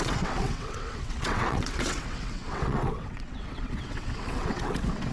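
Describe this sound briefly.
Propain Spindrift aluminium enduro mountain bike riding down a natural forest trail: tyres running over dirt and roots and the bike rattling, with wind on the microphone.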